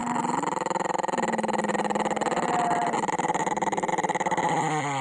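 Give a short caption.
Dog growling steadily over a chew held in a person's hand.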